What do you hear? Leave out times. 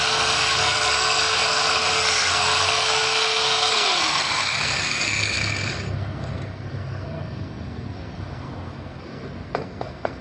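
Angle grinder cutting through the steel shell of a refrigerator compressor.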